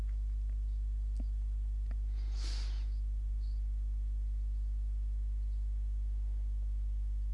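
Steady low electrical mains hum, with a short soft breath-like hiss about two and a half seconds in.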